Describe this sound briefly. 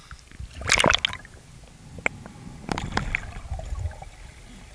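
Water gurgling and sloshing against an underwater camera housing, heard through the camera's own microphone.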